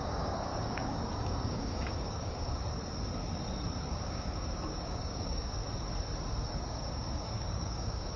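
Insects trilling in one continuous, steady high-pitched note, over a low, even background rumble.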